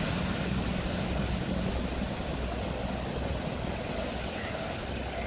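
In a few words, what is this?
wind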